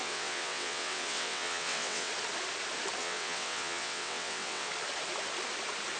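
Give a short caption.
Waterfall rushing steadily: an even roar of falling water that does not change.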